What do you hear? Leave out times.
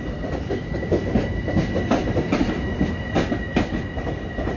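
Long Island Rail Road M7 electric multiple-unit train rolling past the platform, its wheels clicking irregularly over the rail joints over a steady rumble.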